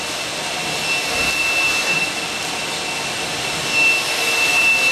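High-speed top-loader pick-and-place robot running: a steady mechanical hum with a thin, steady high-pitched whine over it.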